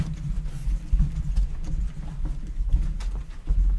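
Cloth wiping marker off a glass lightboard: a continuous run of rubbing strokes with low, uneven thuds from the glass.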